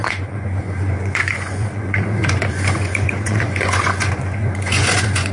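Hard plastic toy fruit and vegetable pieces being handled: scattered light clicks and taps as they knock against each other and the plastic basket, turning into a busier clatter near the end.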